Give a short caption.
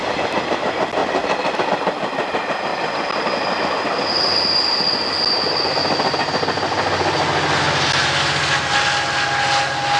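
GO Transit commuter train of bilevel coaches passing on the main line: the rumble and clickety-clack of the coach wheels on the rails.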